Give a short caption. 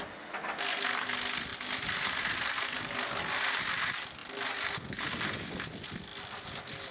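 Butt end reducer at work, its cutter shaft mounted below the log milling down the root flare: a dense, steady chipping and grinding noise over a low machine hum that comes and goes.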